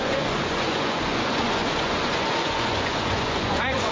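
Steady heavy rain falling.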